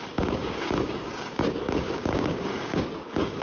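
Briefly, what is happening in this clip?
Fireworks going off in rapid succession.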